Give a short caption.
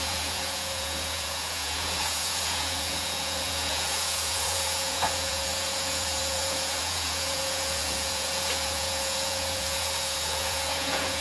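Canister vacuum cleaner running steadily, a continuous motor hum with a steady whine and airflow hiss as it vacuums the floor. A few brief knocks stand out over it.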